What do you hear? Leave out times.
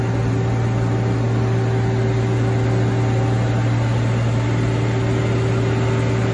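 Heavy diesel machinery running with a steady low drone as a car crusher's lid lifts off a flattened car.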